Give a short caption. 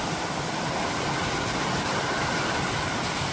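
Mountain stream pouring down a small rocky cascade into a pool.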